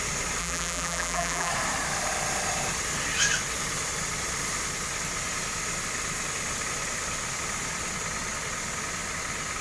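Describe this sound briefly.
Kawasaki power sprayer's small petrol engine running at a steady speed, with the hiss of its spray.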